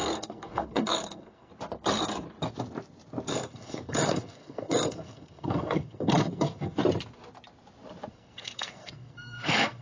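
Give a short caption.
A hand ratchet clicking in irregular bursts as bolts are worked loose.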